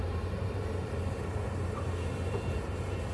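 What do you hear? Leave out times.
Hyundai crawler excavator's diesel engine running steadily, with an even low drone.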